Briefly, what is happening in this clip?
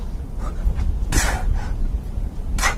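A man breathing hard after strenuous exercise.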